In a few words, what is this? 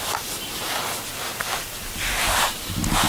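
brush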